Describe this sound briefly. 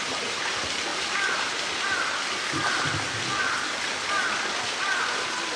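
Steady rush of running water as an even hiss.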